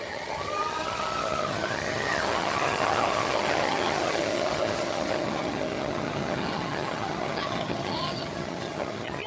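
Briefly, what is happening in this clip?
Expedition Everest roller coaster train running along its track, a steady loud rumble and rush of air.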